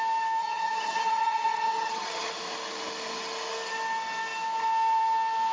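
CNC router spindle whining steadily as its bit carves a relief pattern into wood. The whine shifts to a lower pitch for a couple of seconds midway, then returns to its higher tone.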